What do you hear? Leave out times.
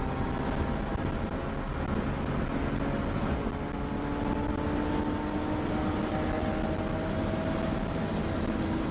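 BMW M3 E46's 3.2-litre S54 straight-six with a Supersprint exhaust, heard from inside the cabin under track driving.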